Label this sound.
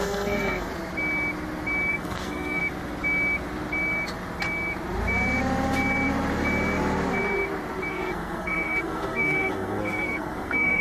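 forklift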